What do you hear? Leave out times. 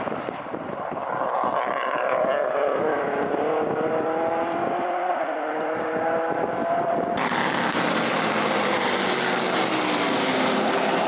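Subaru Impreza WRC rally car's turbocharged flat-four engine. First it accelerates, the revs climbing with a brief break between gears.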